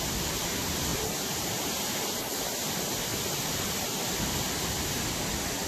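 The Marmore Falls pouring steadily: an even, unbroken rush of falling water.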